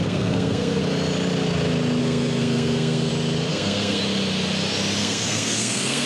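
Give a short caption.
A light super stock Case pulling tractor's turbocharged diesel engine running hard under full load during a pull.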